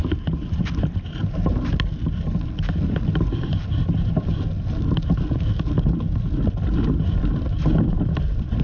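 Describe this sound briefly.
Wind buffeting the microphone of a bike-mounted camera while cycling.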